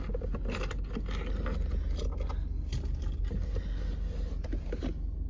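Small plastic and metal clutter (lip balms, hair clips, bottles) clicking, rattling and scraping as it is pulled out by the handful and dropped onto a car seat, over the steady low hum of the running car.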